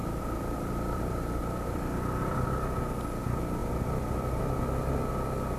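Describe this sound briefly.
Steady rumble of a bicycle rolling along an asphalt street, with wind on the microphone and a steady thin whine running through it.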